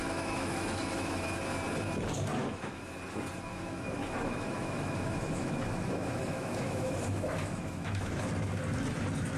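Doppelmayr eight-seat gondola cabin rolling through a station on its conveyor wheels and then out onto the haul rope: a steady mechanical rumble and hum, with a few clunks about two and a half seconds in.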